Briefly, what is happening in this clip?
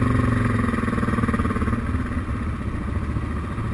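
Suzuki DR650's single-cylinder engine running at low speed, heard close up from the bike.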